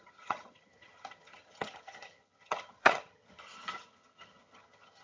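Handling noise from plastic plug-in terminal connectors and their wires: several sharp plastic clicks and knocks with faint rustling, the loudest about three seconds in.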